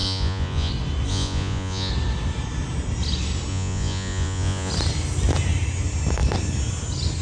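Small birds chirping in short repeated notes, with a few sharper chips a little past the middle, over a steady low outdoor rumble.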